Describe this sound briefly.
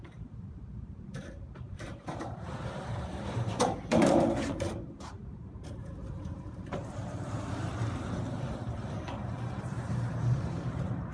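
Skateboard on a concrete walkway.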